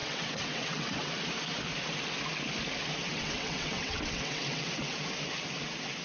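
Small forest stream running over a rocky bed: a steady rushing hiss that slowly fades near the end, with a few faint footfalls on rock.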